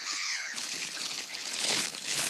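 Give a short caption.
A group of mallard ducks quacking over and over on the water.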